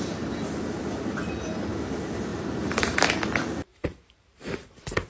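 A steady low rumble of background noise, with a short flurry of clicks and knocks about three seconds in; it then stops abruptly, leaving quiet broken by a few light taps.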